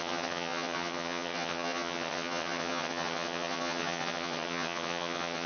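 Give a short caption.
Hedge Creek Falls pouring down onto rocks: a loud, steady rush of falling water.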